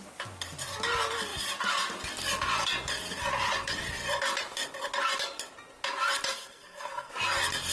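A metal spoon stirring chopped onions, peppers and garlic in an enamelled cast-iron pan, with irregular scrapes and clacks against the pan, over a light sizzle of the vegetables frying in oil.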